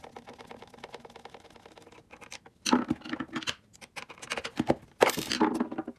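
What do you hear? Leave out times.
Screwdriver working screws out of a plastic space heater's back casing: a run of fine, rapid clicks.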